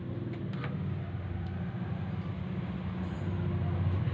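A powered-up 12 V 30 A battery charger gives a steady low electrical hum that slowly grows louder as it is connected to the battery. A few light clicks come in the first couple of seconds as the crocodile-clip leads are handled.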